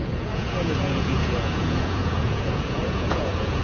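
Armoured vehicle's engine idling with a steady low rumble, amid people talking nearby.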